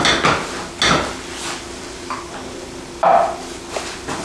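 Wooden spatula scraping and knocking against a frying pan as cooked cabbage rice is stirred and scooped, several short knocks with the sharpest a little after three seconds in.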